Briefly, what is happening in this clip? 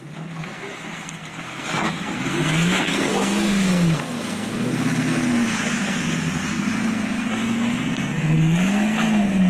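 Land Rover Discovery's engine revving hard as it powers through a muddy water crossing, the revs swinging up and down several times over the noise of tyres churning mud and water.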